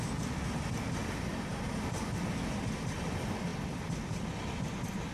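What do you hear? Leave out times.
Long express train of red LHB passenger coaches, hauled by an electric locomotive, rolling past close by: a steady rumble with a regular clatter of wheels over rail joints.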